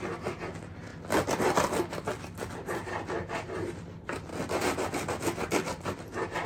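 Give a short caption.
A kitchen knife sawing through a baguette on a wooden board, slice after slice. It makes a quick rasping of back-and-forth strokes in several bouts, with short pauses between cuts.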